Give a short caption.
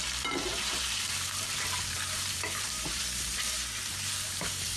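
Zucchini noodles sizzling steadily in hot oil in a non-stick frying pan, with scattered clicks and scrapes of the utensil against the pan as they are tossed and stirred.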